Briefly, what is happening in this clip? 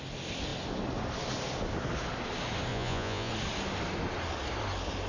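Boat running at speed.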